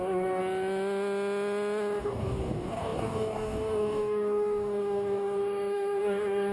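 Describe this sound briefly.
250cc superkart engine at racing speed, heard close up from onboard with wind rush. It holds a loud, steady high note, and its pitch drops and climbs back several times at the gear changes and corners.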